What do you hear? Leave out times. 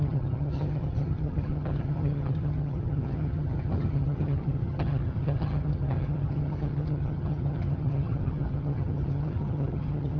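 English Electric 800 class diesel-electric locomotive running with a steady low engine drone, with faint clicks of the wheels over the rail joints.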